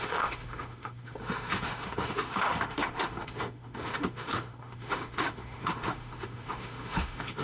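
Handling of a bead craft kit: a cardboard box and its plastic bead tray and pegboard being packed and closed, giving scattered light clicks, taps and brief rustles.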